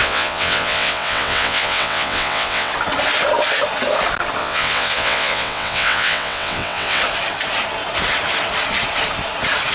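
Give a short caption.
Water running from a garden hose into a stainless steel sink, rinsing the bleach sanitizing solution off pea seeds in a mesh bag.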